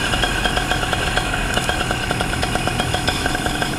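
Paramotor engine running steadily with its propeller gone, a fast regular pulsing in its note, over the rush of wind.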